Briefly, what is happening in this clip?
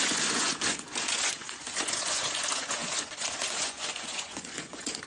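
Crumpled white packing paper crinkling and rustling as it is stuffed by hand into a vegan-leather crossbody bag.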